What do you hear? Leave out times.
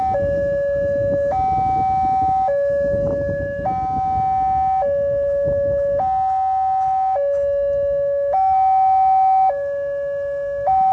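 Railway level-crossing warning alarm sounding a two-tone hi-lo signal.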